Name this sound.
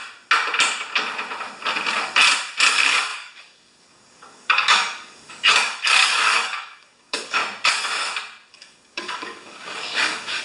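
cordless drill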